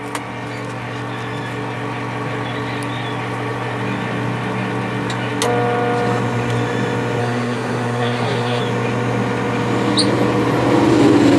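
Microwave oven running with its outer cover off, heating a mug of water: a steady hum, with a single click about six seconds in after which a higher tone joins the hum. It is running normally without blowing its fuse, now that its failed high-voltage capacitor has been replaced.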